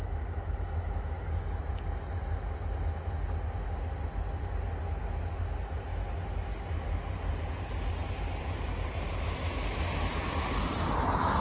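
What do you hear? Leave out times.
Steady low rumble of a freight train led by three EMD GP39-2 diesel locomotives approaching slowly.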